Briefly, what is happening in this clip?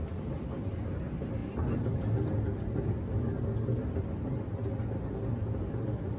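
Airport moving walkway running: a steady low rumble under the rider.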